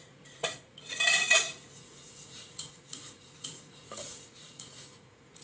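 Steel plate being handled in a kitchen: a sharp clink, then a louder metallic scrape and clatter with a brief ring about a second in, followed by a few light taps and clicks as thin rolled dough rounds are moved about.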